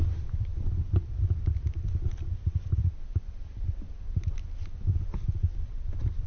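Wind buffeting the microphone in a loud, uneven low rumble, with scattered light clicks and knocks over it.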